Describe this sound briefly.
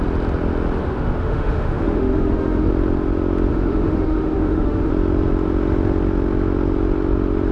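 Motorcycle engine running at a steady cruising pitch over a steady low rumble while riding.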